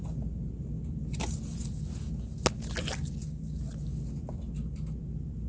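Handling noises of paper cutout puppets being moved about: light rustling and scratching with one sharp tap near the middle, over a steady low hum.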